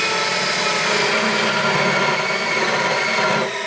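Small cordless drill running steadily under load as it bores a large-diameter bit into plywood, then easing off near the end. The small drill is underpowered for the big bit and cuts very slowly.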